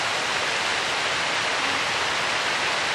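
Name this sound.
river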